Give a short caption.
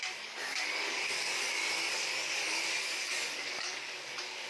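Angle grinder with a cutting disc slicing through the steel shell of a stock Yamaha Xeon exhaust muffler to open it up for hollowing.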